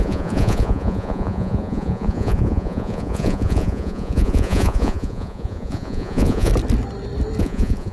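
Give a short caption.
Electric bike riding over a rough off-road trail.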